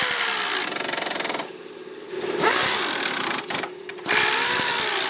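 Socket ratchet clicking rapidly in three runs of a second or so each, tightening the stabilizer-bar bracket bolts.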